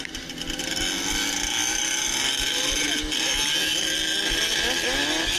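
Engines of ATVs riding a short way ahead, their pitch rising and falling as they rev, over a steady hiss of wind and tyres on a wet, slushy road.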